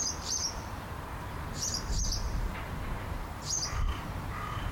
Swaythling, Southampton, UK - 056 Birds, phone signals, traffic